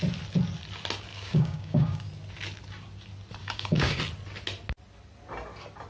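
Scattered soft knocks and taps from an aluminium ring cake pan and a sprinkles packet being handled on a tabletop, the loudest as the pan is lifted, followed by one sharp click about four and a half seconds in.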